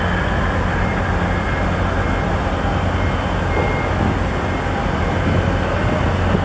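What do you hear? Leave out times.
A steady low engine drone with an even hiss over it.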